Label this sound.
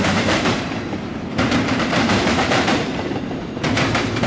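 freight train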